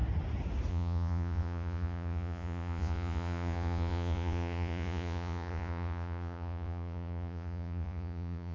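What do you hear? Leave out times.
Steady city traffic rumble from a riverside road.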